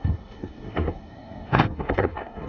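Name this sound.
crab trap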